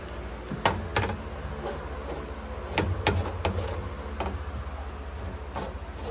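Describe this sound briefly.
A bulky comforter is pushed into a dryer drum.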